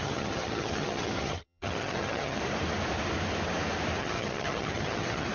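Rocky mountain stream running over stones and small rapids: a steady, even rush of water, broken by a brief dropout about one and a half seconds in.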